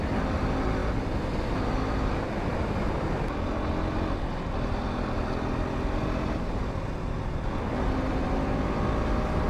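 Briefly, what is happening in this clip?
Motorcycle engine running at road speed, its pitch drifting gently up and down with the throttle, under a heavy low rush of wind on the microphone.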